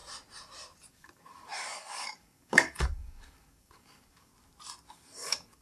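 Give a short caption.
Cardboard packaging being handled by hand: paperboard rustling and sliding as a tray is drawn out of its box.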